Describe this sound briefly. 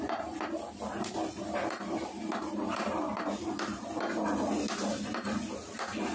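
Meat cleaver chopping a chicken into pieces on a wooden log chopping block.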